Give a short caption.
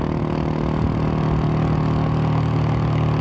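2021 Husqvarna 701 supermoto's single-cylinder engine running through a Wings aftermarket exhaust, cruising at road speed on steady throttle.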